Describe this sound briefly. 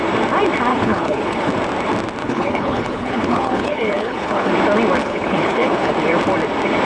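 Indistinct talk from a radio news broadcast, thin and muffled with little bass.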